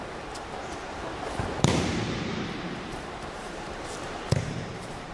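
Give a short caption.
Aikido throws.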